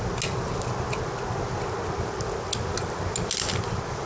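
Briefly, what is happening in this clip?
Screwdriver working the screws of a brush cutter's muffler cover: irregular sharp metallic clicks and taps of the tool against the screw heads and steel cover, over a steady low hum.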